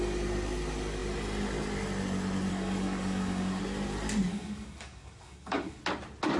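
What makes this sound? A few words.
electric massager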